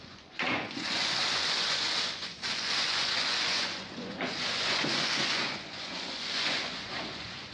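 Plastic wrapping and bubble wrap rustling and crinkling in uneven bursts as it is pulled off an oxygen concentrator.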